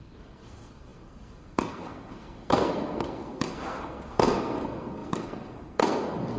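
Tennis ball struck back and forth by rackets in a fast volley exchange: six sharp pops about a second apart, every other one louder, each ringing on in the echo of a large indoor hall.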